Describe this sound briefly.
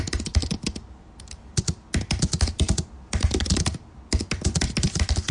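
Computer keyboard being typed on: quick runs of keystrokes broken by short pauses.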